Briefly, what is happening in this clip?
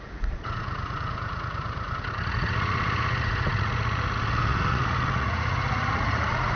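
A vehicle's motor running steadily as it moves along, a low hum with a higher whine over it, heard through the action camera's own microphone.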